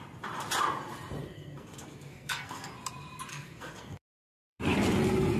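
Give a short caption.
Steel tie wire being wrapped and twisted with pliers around crossed rebar lying in a metal channel form: irregular metallic scrapes and clicks.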